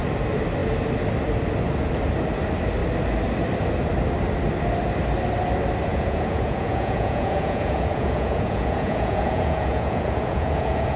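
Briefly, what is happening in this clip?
E5 series Shinkansen pulling out of the station and picking up speed. Its running noise grows steadily louder, and a whine rises in pitch as it accelerates.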